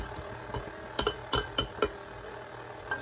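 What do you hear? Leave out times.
Electric mixer motor running steadily while flour is beaten into cookie dough.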